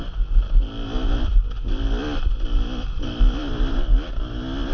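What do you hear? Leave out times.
Beta two-stroke enduro motorcycle engine revving up and down over and over as it climbs a rough dirt track, with brief throttle cuts.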